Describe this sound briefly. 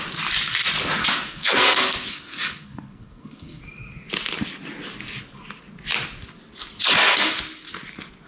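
Masking tape being pulled off the roll and torn in short, sharp rips: three loud ones spread through, with softer rips and rustles of masking paper being pressed down between them.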